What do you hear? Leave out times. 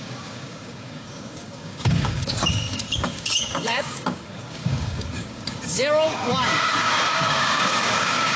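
Arena crowd noise fades.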